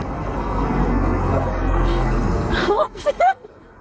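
Road traffic: a vehicle going past on the street, a steady rumble that cuts off sharply about three seconds in.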